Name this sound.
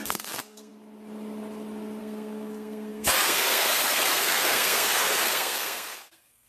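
welder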